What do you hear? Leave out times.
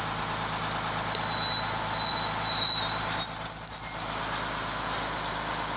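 High-pitched, wavering metal-on-metal squealing from a lattice-boom crane lowering a sailboat on slings, over a steady low hum.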